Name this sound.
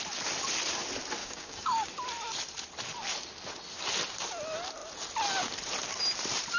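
puppy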